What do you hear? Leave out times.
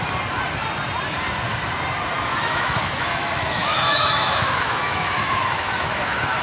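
Steady babble of many voices echoing in a large hall, with volleyballs being hit and bouncing and short high chirps now and then.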